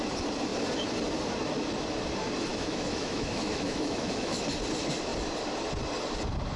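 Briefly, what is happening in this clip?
Indian passenger train running along the line: the steady noise of the coach's wheels on the rails, heard through the open coach doorway.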